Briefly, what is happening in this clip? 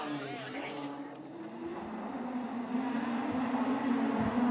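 Sports-prototype race car engine revving hard and dropping back again and again as the car accelerates and brakes through a cone slalom, its pitch repeatedly climbing and falling with the gear changes.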